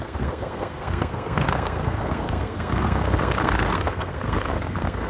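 Wind buffeting the microphone on a moving motorbike, mixed with road and engine noise on the highway. It swells a little in the middle.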